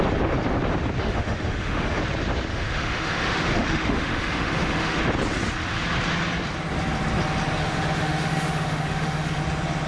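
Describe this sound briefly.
Strong wind buffeting the microphone, with a heavy machine's engine idling steadily underneath.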